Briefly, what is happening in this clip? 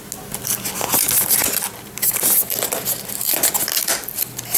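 Small paperboard retail box being opened by hand: its tuck flap pried up and pulled out, with irregular scraping, rubbing and sharp snaps of the cardboard.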